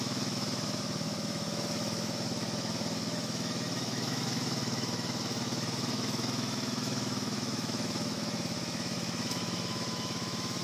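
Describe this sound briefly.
ATV engines running steadily at trail-riding speed, a low, even engine hum with a fainter, higher engine note wavering above it.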